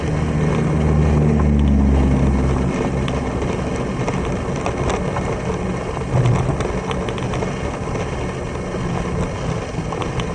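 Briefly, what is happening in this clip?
Riding noise from a Moulton bicycle on a paved path: a steady hiss of tyres and moving air with scattered clicks and rattles.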